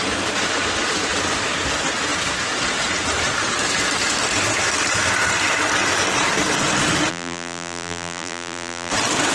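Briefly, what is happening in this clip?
HO-scale model train running on track: the steady whir and rolling of the Bachmann GS-4 steam locomotive and its coaches' wheels.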